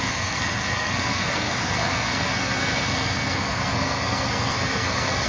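Diesel engine of a four-wheeled armoured patrol vehicle running steadily as it drives slowly past, with the low hum of other military vehicles behind it.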